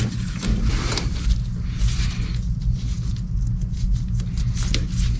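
Gloved hands fastening a plastic zip tie around a starter's wiring plug: scattered soft plastic clicks and rustling.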